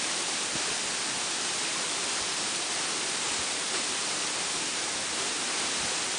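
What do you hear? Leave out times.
Waterfall rushing: a steady, even hiss that holds unchanged throughout.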